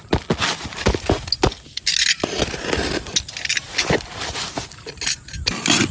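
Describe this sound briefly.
Handling noise.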